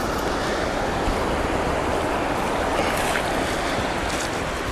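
Steady rush of river water flowing past the shallow, weedy bank, with wind rumbling on the microphone.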